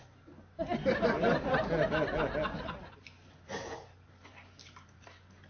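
A person laughing: a pulsing chuckle of about two seconds, starting about a second in, followed by a short click.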